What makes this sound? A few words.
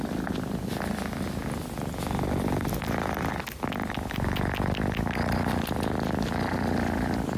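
cat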